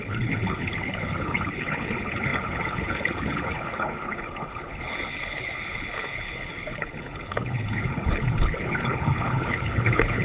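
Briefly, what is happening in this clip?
Underwater scuba breathing: a diver's regulator cycling.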